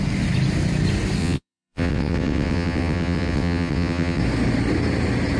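Steady road-traffic noise, a low rumble with a hiss over it, broken by a brief total silence about one and a half seconds in.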